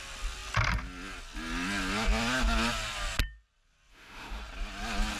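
Dirt bike engine revving up and down as the rider works the throttle on a rough trail. There is a loud knock about half a second in and a sharp click a little past the middle, after which the sound cuts out for about half a second.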